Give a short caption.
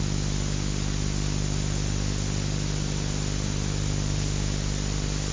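Steady hiss with a low electrical hum underneath, unchanging throughout: the noise of an old analogue video recording on a blank stretch with no programme sound.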